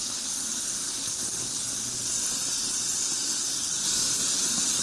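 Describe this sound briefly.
Tiny meatballs deep-frying in a miniature pot of hot oil.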